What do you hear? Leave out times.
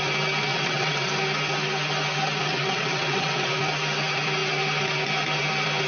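Electric stand mixer running steadily, its flat beater turning through muffin batter in a stainless steel bowl, with a few faint clicks.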